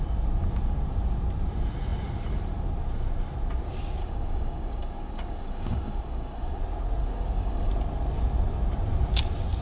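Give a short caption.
Car cabin noise while driving: steady low road and engine rumble.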